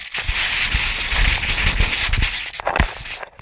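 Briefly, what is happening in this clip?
Snow crunching and scraping directly against a GoPro camera pressed into deep snow, with fur rubbing over it: a dense, loud crackling rustle full of sharp clicks that breaks off briefly a few times.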